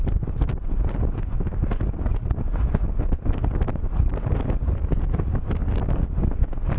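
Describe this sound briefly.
Steady wind buffeting the microphone of a camera riding on a moving car, over the car's engine and tyre noise at cruising speed.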